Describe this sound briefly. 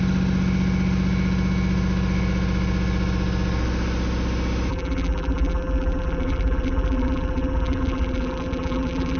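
Large inserted thread mill, almost 2 inches across with five inserts, cutting four-pitch internal threads in a 4140 steel bore: a loud, steady machining hum made of several held tones.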